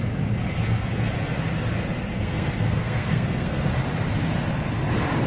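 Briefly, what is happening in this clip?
Boeing 737-900ER's twin CFM56-7B turbofan engines at takeoff thrust as the jet accelerates down the runway and lifts off: a loud, steady, deep rushing noise.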